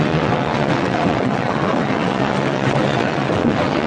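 Busy city street ambience: a steady rumble of traffic with indistinct voices of passing pedestrians.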